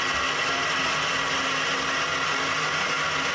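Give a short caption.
Countertop blender running steadily, loud, blending a smoothie.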